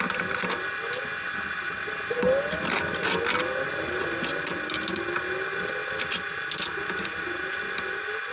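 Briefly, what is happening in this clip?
Scattered sharp clicks and knocks of steel square tubing being handled, positioned and measured on a wooden workbench, over a steady background hum with faint wavering tones.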